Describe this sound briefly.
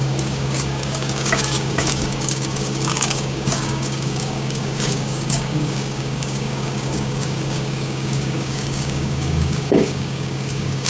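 Wooden rolling pin working flatbread dough on aluminium foil: scattered light taps and foil crackles over a steady low hum.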